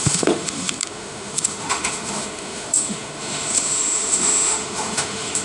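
Eggs being set into a metal pan of water, with scattered light clicks and knocks as they touch the pan and each other. A thin, high steady whine comes and goes in the second half.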